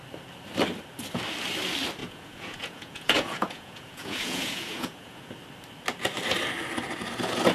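Small box cutter slitting packing tape on a cardboard shipping box: several short rasping scrapes about a second each, broken by sharp clicks and knocks as the box is handled.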